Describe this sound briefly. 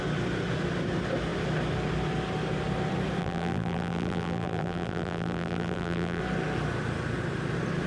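Motor scooter's engine running while riding in city traffic, with a whine that rises and falls several times as the throttle changes, over a steady rush of road noise.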